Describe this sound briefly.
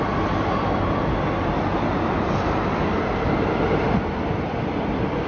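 Queensland Rail suburban electric train running along the tracks, a steady noise of wheels on rail.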